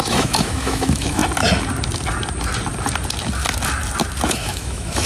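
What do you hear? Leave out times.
Packing tape being picked at and peeled off a plastic-wrapped gift box by hand, with irregular crinkling and small sharp clicks of tape and plastic.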